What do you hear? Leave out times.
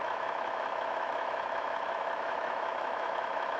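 Cummins diesel engine of a Peterbilt truck, with about 600,000 miles on it, idling steadily and loud with no change in speed.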